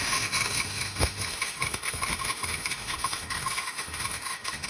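Metal game tokens pouring out of a token dispenser into its cup, a continuous rapid clatter of tokens striking the cup and each other.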